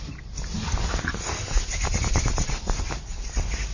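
Hands working dry, crumbly groundbait with sweetcorn in a bucket: a dense run of gritty rubbing and scraping strokes that picks up about half a second in.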